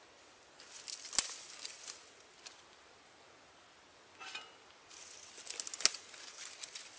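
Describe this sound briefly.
Three short bursts of dry crackling and rustling, as twigs and dead leaves on the ground are handled.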